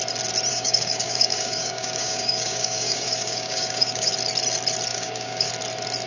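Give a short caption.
Laser engraver marking a design into a black metal belt clip: a steady high hiss and whine over a steady hum.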